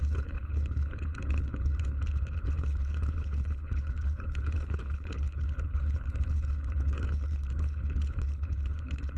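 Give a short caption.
Wind buffeting a moving action camera's microphone in a steady low rumble, over the rolling noise and small rattles of a mountain bike on a gravel dirt track.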